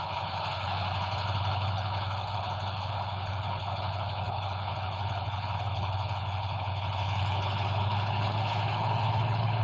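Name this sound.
diesel locomotive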